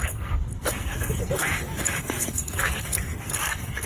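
French bulldog digging in sand, its paws scraping in quick scratchy strokes, with short whimpers. Wind rumbles on the microphone underneath.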